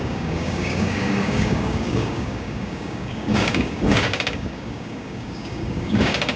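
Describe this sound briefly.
Hong Kong double-decker tram running along its street rails, heard from the upper deck.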